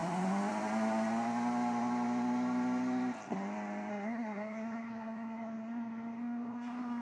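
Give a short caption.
Rally car engines at full throttle on a gravel stage, the pitch rising and falling with each gear change.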